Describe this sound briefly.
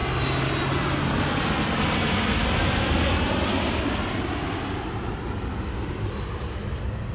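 Jet engines of business jets on landing approach passing overhead.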